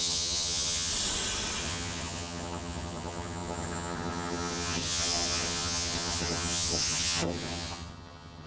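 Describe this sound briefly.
A car tyre rolling slowly over a row of air-filled plastic toys: a loud hissing rush that swells and fades.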